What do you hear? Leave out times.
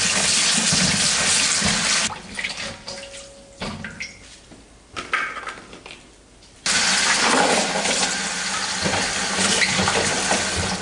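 Water running hard from a tap into a sink or basin.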